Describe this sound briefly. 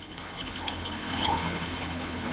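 Small metallic clicks and ticks as the thread-tension discs, spring and thumb nut of a sewing machine are handled and fitted back onto the tension stud.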